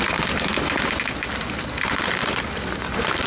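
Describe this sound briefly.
Wood-chip mulch sliding and crackling as a hand-cranked truck bed unloader drags the load out over a pickup's tailgate, with clumps spilling to the ground in irregular surges.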